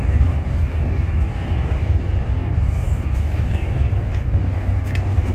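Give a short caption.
Steady low rumble of wind buffeting the microphone, with a few faint ticks.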